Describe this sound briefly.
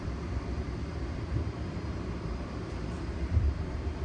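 Tracked excavator's diesel engine running steadily.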